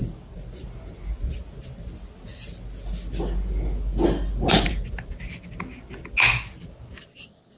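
Plastic earbud charging case handled in gloved hands: faint rubbing and rustling, then two sharp clicks about a second and a half apart as the lid is worked open.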